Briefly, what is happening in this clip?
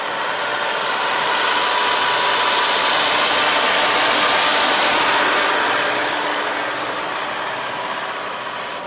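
Kubota ER470 combine harvester running while it cuts rice, its engine and threshing machinery giving a steady mechanical hum.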